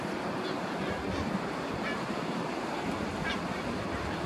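Sea waves washing against a rocky shore, with wind on the microphone: a steady rushing noise. A few faint, short high notes come through it now and then.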